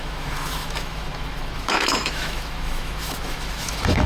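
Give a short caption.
Metal hand tools clinking and scraping against a leather boot as it is worked and turned.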